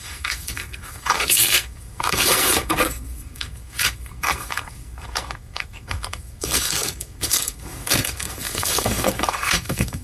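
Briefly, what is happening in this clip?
Rustling and crinkling of envelopes and sheets being handled, with many small irregular clicks and taps, as thin metal cutting dies are sorted into them.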